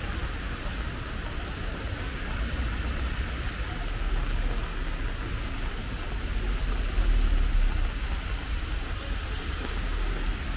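Street ambience of road traffic on a wet street in light rain: a steady low rumble with tyre and rain hiss, swelling as a vehicle passes about seven seconds in.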